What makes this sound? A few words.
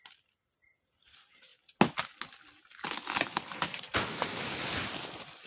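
machete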